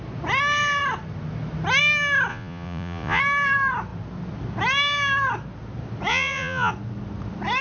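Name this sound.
cat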